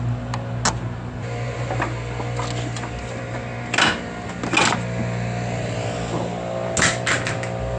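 Leaf blowers running steadily in the distance, a constant engine drone. Over it come several sharp metallic clinks from tools and cable ends; the loudest two are about three and a half and four and a half seconds in, with more near the end.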